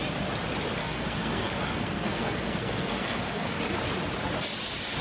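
Steady wash and slosh of knee-deep floodwater as people wade through it. About four and a half seconds in, a sudden loud hissing burst lasts about half a second, then cuts off.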